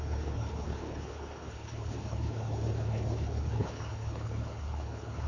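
Sportfishing boat's diesel engines droning steadily underway, a strong low hum under a rushing wash of wind and water noise.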